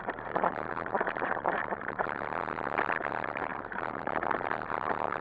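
Continuous rattling and clattering of a dog-pulled rig rolling fast over a rough dirt trail, the handlebar-mounted camera shaking with it.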